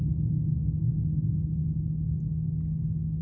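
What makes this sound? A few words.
jet engine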